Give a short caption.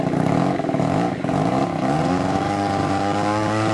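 Kavan FK 50 Mk II flat-twin four-stroke model aircraft engine, converted to petrol with spark ignition, running on its first run after a complete rebuild with all bearings replaced. It idles at about 1,000 rpm.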